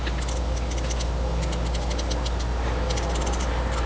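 Klein 65200 72-tooth mini bit ratchet clicking faintly as its head is turned by hand, the pawl ticking over the teeth in short runs of quick clicks.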